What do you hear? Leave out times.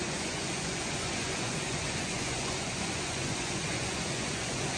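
Rushing river water flowing over boulders.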